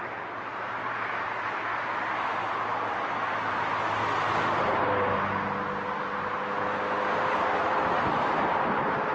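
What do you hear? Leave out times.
Cars passing close by on a road, their tyre and engine noise swelling and fading as each goes past.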